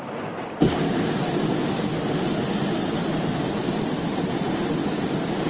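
Hot-air balloon's propane burner firing overhead: a loud, steady roar that starts abruptly about a second in.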